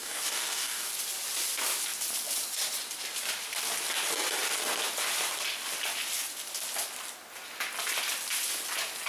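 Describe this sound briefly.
Bubble wrap crinkling and rustling in irregular bursts as ferrets scramble over and under it.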